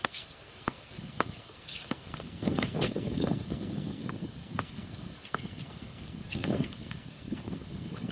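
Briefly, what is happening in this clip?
A basketball bounces on a hard outdoor court in sharp thuds at irregular intervals, with players' footsteps. Wind rumbles on the microphone underneath.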